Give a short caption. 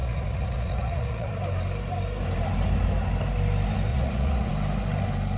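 Diesel engine of a Komatsu D31P crawler bulldozer running steadily.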